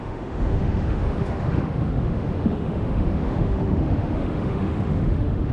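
Sea swell surging and washing over a rock ledge, with wind buffeting the microphone; the rush of water builds up about half a second in and stays steady.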